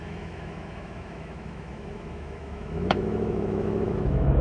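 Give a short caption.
Jeep Cherokee XJ engine revving and labouring as it climbs a muddy off-road rut, the pitch rising and falling with the throttle.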